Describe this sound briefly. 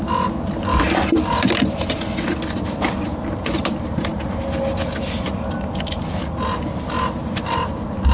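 Hand twisting and tugging at a Sea-Doo's plastic reverse cable lock: faint clicks and scrapes of plastic parts.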